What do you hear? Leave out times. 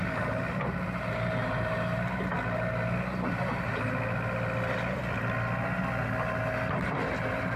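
SDLG crawler excavator's diesel engine running steadily while it digs in wet mud, with a few sharp knocks from the machine.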